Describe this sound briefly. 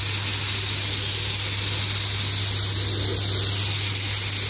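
Air-fed gravity spray gun hissing steadily as it sprays 2K car paint.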